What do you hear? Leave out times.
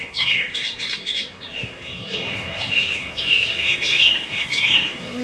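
Small birds chirping.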